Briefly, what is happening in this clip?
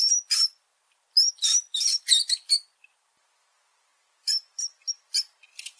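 High-pitched chirping animal calls in about six bursts of rapid notes, with silence between the bursts.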